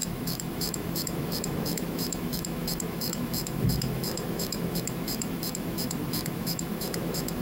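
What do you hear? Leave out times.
Crown of a Vostok mechanical watch being turned by hand to wind it.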